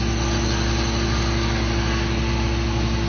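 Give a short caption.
Small electric gear motors of a radio-controlled Bruder toy loader whirring as it drives and lifts its loader arm.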